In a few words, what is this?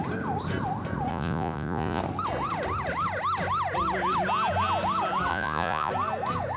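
siren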